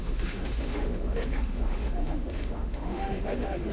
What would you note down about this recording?
(binaural) walking around stalls. lots of customers shopping on a local market on Saturday morning. vendors touting their goods, joking with customers. you are hearing a lot of people talking with the influence of Poznan dialect. It's especially strong among the elderly. Very distinctive dialect and can be heard basically only in Poznan.